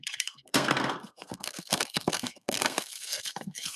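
A Panini Select football blaster box being torn open by hand: a run of sharp crackling, crinkling and tearing of the cardboard and wrapping, starting about a second in.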